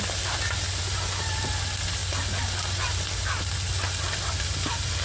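Beef steaks sizzling on a hot grill pan: a steady hiss with scattered crackles and pops.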